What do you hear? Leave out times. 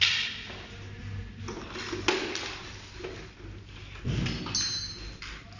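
Handling noises at a metal door control box, with scattered knocks, clicks and rubbing as hands work the cables and reach inside the box.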